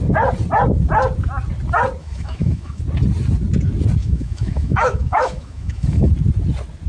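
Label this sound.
dog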